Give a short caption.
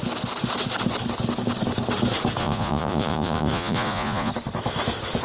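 A rag rubbing back and forth on car paint, many quick scraping strokes, as old sticker glue is worked off with thinner.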